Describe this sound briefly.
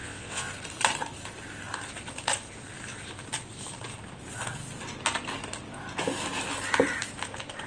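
Wet para crystals squeezed and crushed by hand in a plastic bowl: a crunchy crackle made of many small sharp clicks.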